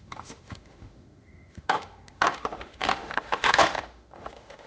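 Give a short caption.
Hands handling small plastic mini-fan parts and a cardboard box: scattered plastic clicks and knocks, with a few longer stretches of scraping and rubbing.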